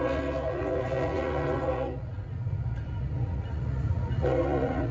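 CSX diesel freight locomotive sounding its horn: a long blast that ends about two seconds in, then a short blast near the end. Under it runs the steady low rumble of the passing train.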